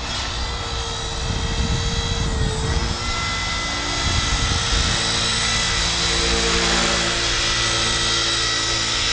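Chaos 450PRO RC helicopter in flight: a steady rotor and motor whine that shifts in pitch about three and a half seconds in and grows gradually louder as the model comes in low.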